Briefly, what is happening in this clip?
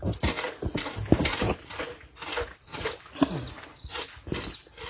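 Loose oil palm fruitlets being gathered by hand and tossed into a woven basket.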